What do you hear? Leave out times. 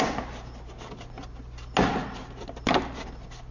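A few sharp separate clicks.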